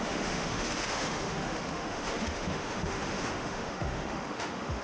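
Rushing river rapids close to the microphone: a steady wash of water noise, with scattered low thuds of wind buffeting the microphone.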